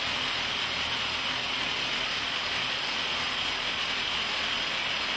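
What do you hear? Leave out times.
Hydraulic rock drills on a drilling jumbo boring blast holes into tunnel rock, here drilling the cut holes, as a steady loud noise.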